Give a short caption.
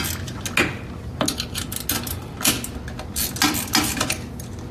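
Metal hardware and hand tools clinking: a wrench clicking against a nut and bolt on the steel mounting plate as they are worked loose and handled.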